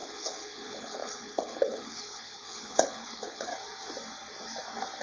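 Sweetened condensed milk squeezed from a carton into a bowl of eggs: faint squishing and a few light clicks from the carton under the hands, over a low steady hum.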